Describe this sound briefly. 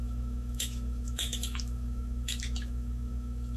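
A metal fork clicking against a glass bowl a handful of times while scooping grits and eggs.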